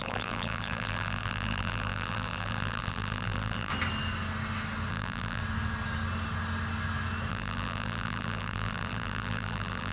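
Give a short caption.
Diesel engine of a CAT 320D RR excavator running steadily at working speed, with occasional short metallic clanks and knocks.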